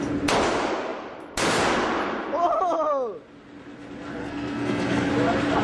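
Two gunshots about a second apart from a shoulder-fired gun, each with a long echoing tail from the indoor range, followed by a brief falling-pitch whine.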